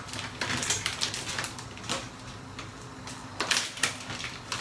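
Plastic noodle packaging crinkling and rustling as it is handled and packs are pulled out of the bag, in an irregular string of sharp crackles.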